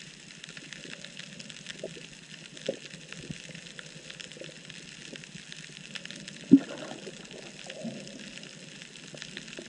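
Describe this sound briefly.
Underwater ambience picked up through a camera housing: a steady hiss with fine, dense crackling.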